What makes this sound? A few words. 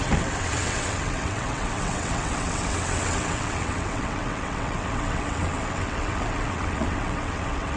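road traffic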